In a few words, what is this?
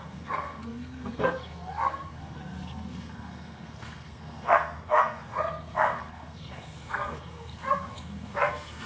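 dog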